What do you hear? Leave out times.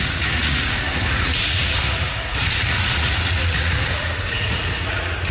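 A volleyball being hit and bouncing on the wooden floor of a sports hall during play.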